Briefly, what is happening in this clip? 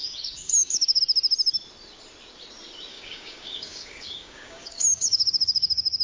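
Several songbirds singing.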